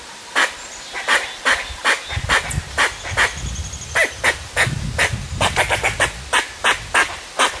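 Squirrels giving alarm calls: a long run of short, sharp barks, a few a second, coming faster in the second half. A low rumble runs under the middle of it.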